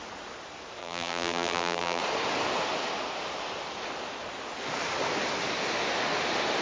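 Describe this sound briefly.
Small sea waves breaking on a sandy beach and washing up the shore.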